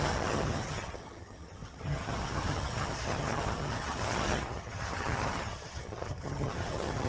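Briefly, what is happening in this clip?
Edges carving and scraping over groomed snow on a downhill run.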